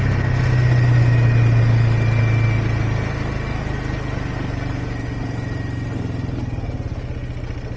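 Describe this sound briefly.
ATV engine running steadily under way.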